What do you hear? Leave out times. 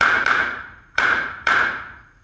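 Pistol shots echoing in an indoor shooting range: about nine shots, most fired as quick pairs with a pause between each pair.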